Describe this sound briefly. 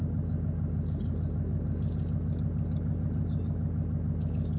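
Mercury Grand Marquis V8 idling steadily through a straight-piped dual exhaust: an even, low rumble.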